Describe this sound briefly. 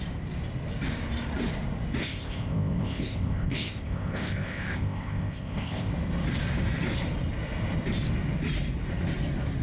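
Freight train wagons rolling past, their wheels clacking over rail joints in a steady stream of clicks over a low rumble.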